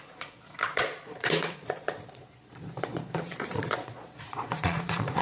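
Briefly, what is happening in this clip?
Hands handling and assembling a USB-C laptop charger: scattered plastic clicks, taps and rustling as the repaired USB-C connector and cable are fitted into the charger's case. A faint low steady hum sits underneath.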